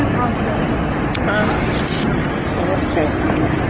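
Outdoor street ambience: a steady low rumble of traffic with faint, indistinct voices of people around.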